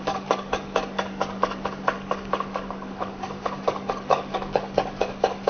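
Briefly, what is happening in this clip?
Knife sawing back and forth through a crisp pan-toasted bread sandwich.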